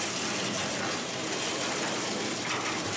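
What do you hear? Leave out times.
Wróblewski WK-4 chain manure scraper running, its steel chain and scraper paddles clattering and rattling steadily as they travel along the gutter and over the wheels and inclined elevator.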